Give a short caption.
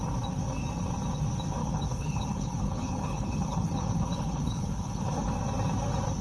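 Crickets chirping in short high trills, with a steady insect whine above them, over a constant low rumble.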